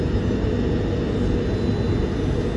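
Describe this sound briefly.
Class 377 Electrostar electric multiple unit standing at the platform, its onboard equipment giving a steady low hum and drone with a faint high whine.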